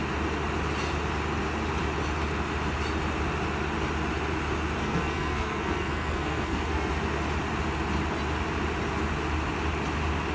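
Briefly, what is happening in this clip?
Diesel locomotive at the head of a standing passenger train, its engine running steadily with a loud, unchanging low rumble.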